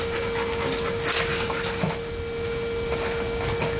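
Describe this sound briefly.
Samoyed panting, with scattered light clicks and taps over a steady hum.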